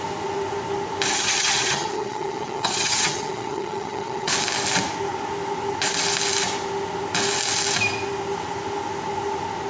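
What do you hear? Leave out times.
Electric arc welding in short tacks on the joints of a round wire grill grate.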